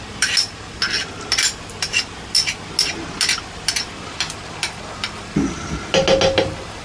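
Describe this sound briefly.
Teaspoon clinking and scraping against a glass jar of chipotle paste and the rim of a frying pan as the paste is scooped out and knocked off into the pan.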